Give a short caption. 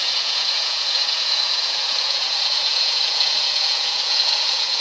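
Bassett-Lowke clockwork 0 gauge Flying Scotsman running with a goods train: the wound-spring motor whirring and the wheels and wagons rattling over the rails in a steady run.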